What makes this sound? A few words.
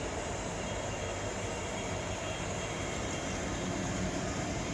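locomotive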